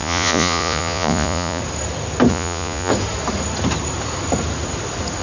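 Steady high-pitched chorus of insects, likely crickets, with a handful of light knocks scattered through it. The loudest knock comes about two seconds in.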